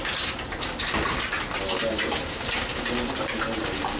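A duck egg frying in hot butter in a skillet: steady sizzling with irregular crackles and spatters, and a louder burst of crackling about a second in.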